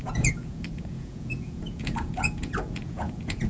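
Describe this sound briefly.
Marker writing on a glass lightboard: faint, scattered squeaks and taps of the tip on the glass as a line of words is written.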